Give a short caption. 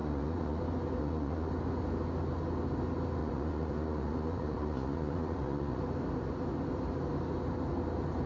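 Steady cabin noise of an Airbus A321 in flight, heard inside the cabin: an even roar of engines and rushing air with a low hum underneath that does not change.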